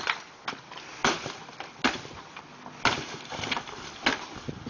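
Sharp blows on a concrete block wall being breached, about five strikes roughly a second apart, each followed by crumbling block and falling rubble.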